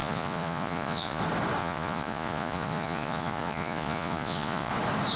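A small bird chirping faintly: a few short, high, slightly falling notes over a steady background hiss.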